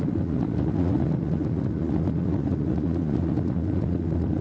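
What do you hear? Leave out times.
Steady drone of a Boeing 737-800's CFM56-7B turbofan engines and rushing airflow, heard inside the cabin from a window seat over the wing, the jet climbing out after takeoff. Loud and even throughout, deepest in the low range.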